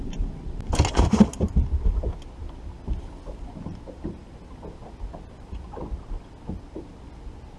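Ambient sound aboard a bass boat at rest on the water: wind buffeting the microphone with a low rumble and a short rushing burst about a second in, then quieter, with scattered light knocks and water lapping against the hull.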